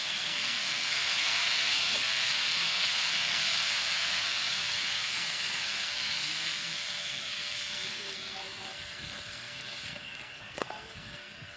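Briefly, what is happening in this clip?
Steam locomotive whistle giving a held note.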